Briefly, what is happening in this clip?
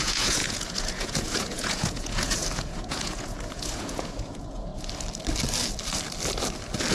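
Plastic tub of crack-repair compound being handled and its lid pulled open.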